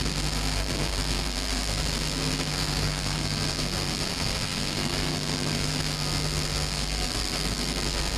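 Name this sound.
electrical hum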